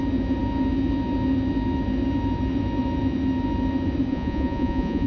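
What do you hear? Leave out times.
Cabin noise of an Airbus A320neo with CFM LEAP-1A engines climbing after takeoff: steady, loud engine and airflow noise with a constant low drone and a thin steady whine above it.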